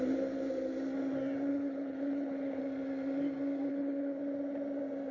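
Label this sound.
blender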